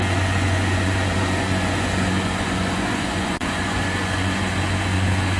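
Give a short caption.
Kubota DC-70 combine harvester's diesel engine running steadily as the machine cuts rice: a steady low hum that swells and dips a little, under a constant machine noise.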